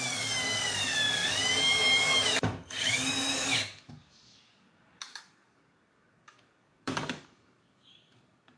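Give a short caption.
Cordless drill driver driving screws into the wall to fix a metal pipe clamp over PVC conduit.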